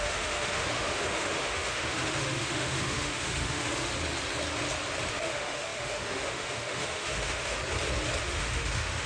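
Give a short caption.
Lionel Berkshire model steam locomotive pulling Madison passenger cars around O-gauge track.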